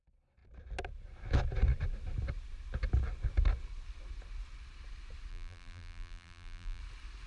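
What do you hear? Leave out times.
GoPro camera's waterproof housing rattling and knocking as it is carried, with a low handling rumble and a few sharper knocks, over the steady rush of a small creek running down rock ledges.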